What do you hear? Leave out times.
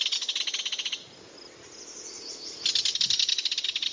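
White-throated kingfisher calling.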